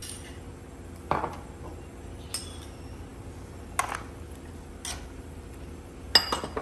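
Metal spoon clinking against the sides of a non-stick pot while stirring soup. Single clinks come about once a second, then a quick run of louder clinks near the end.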